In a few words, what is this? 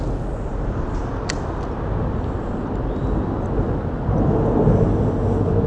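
road traffic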